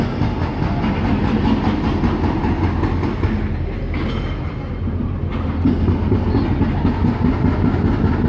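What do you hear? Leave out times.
Footsteps and handling thumps from someone walking with a handheld camera on a paved street, over a low rumble.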